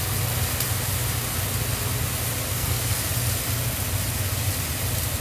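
Steady sizzling hiss of fish frying in a pan, over a low steady hum.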